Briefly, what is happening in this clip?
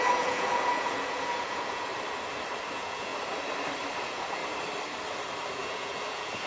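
Electric locomotive of a departing regional passenger train passing close by.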